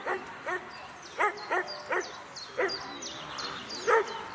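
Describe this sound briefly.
Dog barking.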